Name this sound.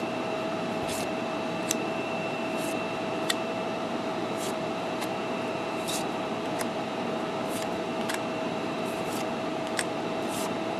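trading cards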